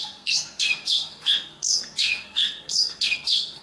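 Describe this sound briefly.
Caged long-tailed shrike (cendet) singing loudly.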